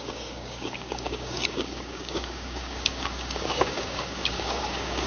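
People eating: chewing and mouth sounds with scattered clicks of metal spoons and tongs against foil trays and the grill. Beneath them a low steady rumble and a hiss grow louder toward the end.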